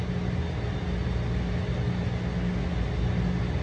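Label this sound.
motor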